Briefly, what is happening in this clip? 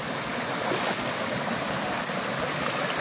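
Rocky mountain stream rushing and splashing over rocks and small cascades, a steady rush of water.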